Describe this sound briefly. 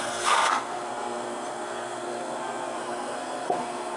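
A dust collector runs steadily through its hoses.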